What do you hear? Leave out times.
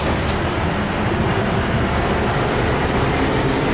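Heavy diesel trucks running past at close range, a steady low engine drone with tyre and road noise.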